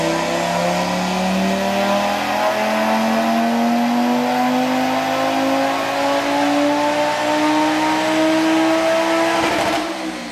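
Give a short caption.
Audi RS3's turbocharged 2.5 TFSI five-cylinder, stage 3 with a TTE700 hybrid turbo, running a dyno pull.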